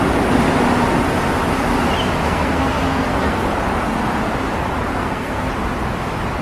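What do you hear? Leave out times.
Steady outdoor background noise like distant road traffic and wind on the microphone.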